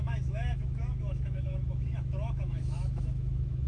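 Volkswagen Jetta driving, heard from inside the cabin as a steady low drone of engine and road noise, with faint voices over it.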